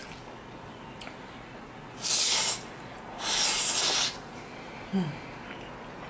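Spaghetti noodles slurped into the mouth: two airy slurps about two and three and a half seconds in, the second one longer. A brief low sound follows about five seconds in.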